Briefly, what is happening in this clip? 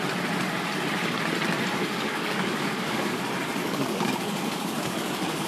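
Ride-on miniature railway train running along its track, heard from aboard a passenger car: a steady rumble and rattle of the wheels on the rails, with an occasional faint click.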